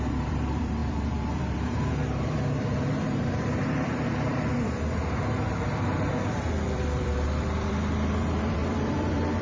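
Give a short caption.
Heavy tanker truck's diesel engine running under load as it crawls through deep mud, steady and loud.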